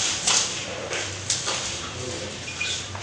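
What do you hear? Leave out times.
A hand squeezing and turning flour and water into atta dough in a steel bowl.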